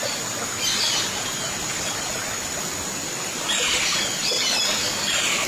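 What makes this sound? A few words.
songbird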